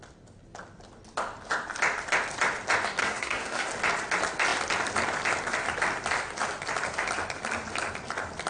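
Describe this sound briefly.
Audience applauding. A few scattered claps come first.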